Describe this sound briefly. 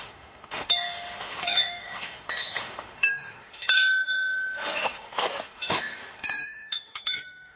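Crystal stemmed glasses clinking together again and again in a toast, each clink ringing on with a clear tone.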